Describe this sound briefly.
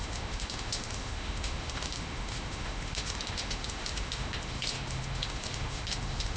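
Steady rain falling on wet pavement and puddles: an even hiss with many separate drops ticking close by, over a low rumble.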